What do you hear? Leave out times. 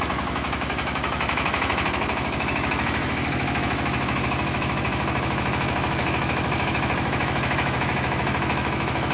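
Single-cylinder horizontal diesel engine of a diesel-powered concrete mixer running steadily, with a rapid, even chugging beat.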